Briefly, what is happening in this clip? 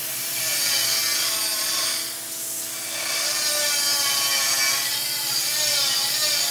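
Air-fed paint spray gun hissing as it sprays paint in passes across a car hood.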